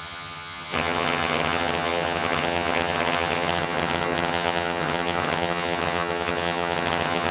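Steady rushing of a waterfall. It comes in abruptly and loud about half a second in, then drops to a quieter hiss of water near the end.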